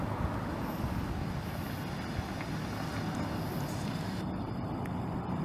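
The Chevrolet Silverado 1500's 5.3-litre V8 running steadily with a low, even rumble.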